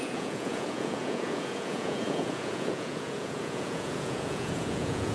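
Jet engine noise of an Airbus A320-family airliner climbing away: a steady, dense rushing sound with no breaks.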